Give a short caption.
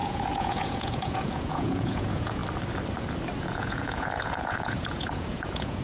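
Water being poured into a stainless steel gooseneck drip kettle: a faint trickling and splashing stream, with small drips and clicks throughout.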